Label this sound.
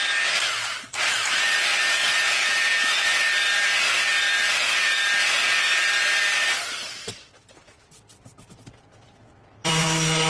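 power sander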